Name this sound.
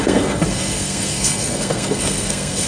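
pan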